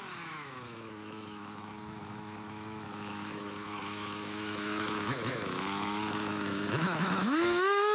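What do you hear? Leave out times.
Stihl two-stroke chainsaw revving up and down in repeated swells.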